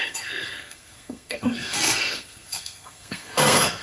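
Soft handling sounds of a card of embroidery floss skeins being moved and held up: a brief swish at the start, a few faint light ticks and a soft breath-like rustle. A short voiced phrase comes near the end.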